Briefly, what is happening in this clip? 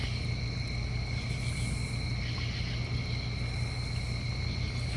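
Night crickets and other insects chirping.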